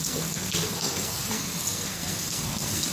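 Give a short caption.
Heavy rain falling steadily: an even hiss of rain with frequent sharp taps of drops landing close by.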